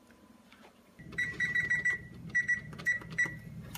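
Frigidaire electric range's control panel beeping: a run of rapid beeps, then four short single beeps, over a low steady hum that starts about a second in.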